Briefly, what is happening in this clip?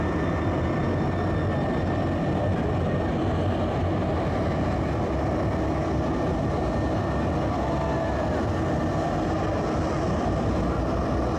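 Jet aircraft running steadily: a loud, even rush of engine noise with a few faint steady whining tones on top.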